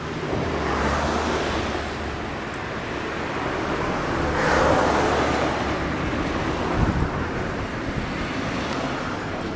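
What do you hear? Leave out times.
Honda Hornet 250's inline-four engine running through an aftermarket RealizeRacing exhaust, with wind noise on the microphone.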